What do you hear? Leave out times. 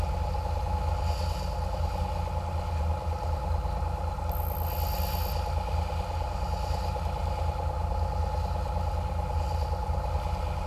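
A catamaran cruiser's engines running steadily under way, heard from the bow as a loud low rumble with a steady hum over it.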